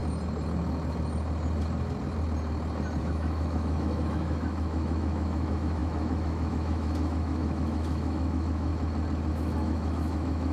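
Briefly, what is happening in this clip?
Interior sound of a 1999 Nova Bus RTS transit bus: its Cummins ISC inline-six diesel engine running steadily as a constant low drone, with no change in pitch.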